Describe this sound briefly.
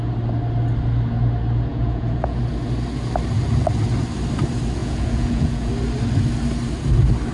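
AVW tunnel car wash heard from inside the car: a steady low hum.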